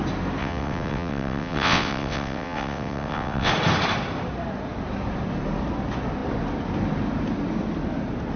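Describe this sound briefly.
Construction-site street noise: a heavy engine running steadily for most of the stretch.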